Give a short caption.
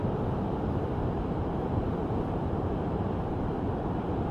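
Rough Lake Michigan surf breaking in rows onto the beach: a steady, dense rumble of waves with no lulls.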